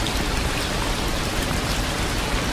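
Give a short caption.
Steady rain falling on leaves and a wet wooden footbridge.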